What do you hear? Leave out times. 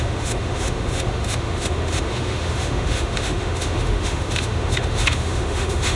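Small carving tool paring and scraping hand-carved wood in many short, irregular strokes, over a steady low rumble.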